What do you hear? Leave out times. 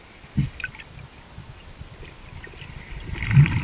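Muffled underwater sound of a swimmer moving in lake water, picked up by a submerged camera.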